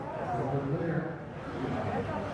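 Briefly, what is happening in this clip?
A race announcer's voice over the PA, echoing and unclear in a large hall, mixed with the whine of electric RC buggy motors rising and falling in pitch as they speed up and slow down.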